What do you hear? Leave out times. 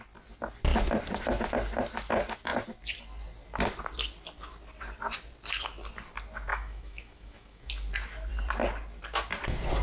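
Close-miked eating sounds: chewing and lip smacking on rice and hilsa fish curry, with wet squishing as fingers mix rice on the plate.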